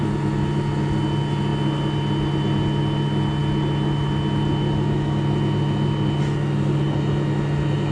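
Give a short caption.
Homemade brushless electric outboard motor running steadily at speed with the boat planing: a constant multi-tone whine over a steady rush of water and wind noise.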